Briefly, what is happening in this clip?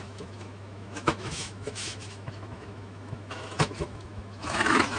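A cardboard shipping box being opened and its contents unwrapped.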